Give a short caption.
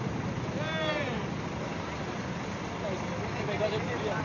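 Tri-axle coach bus's diesel engine, fitted with a racing exhaust, running at low speed as the long coach creeps out of a parking spot. Short shouted calls from people guiding it sound over the engine.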